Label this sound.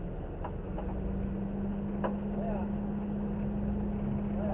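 car engine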